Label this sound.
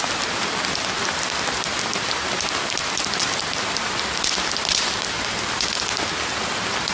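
ambience track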